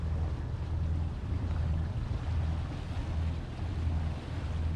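Sea Ray Sundancer 370 motor yacht underway: its inboard engines give a low rumble that swells and fades about once a second, under steady wind noise on the microphone and the rush of water past the hull.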